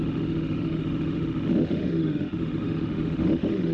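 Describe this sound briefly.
A 2015 Yamaha R1M's crossplane-crank inline-four with an Akrapovic exhaust runs at a steady warm-up idle under a Race Tools automatic warm-up, which revs the engine on its own.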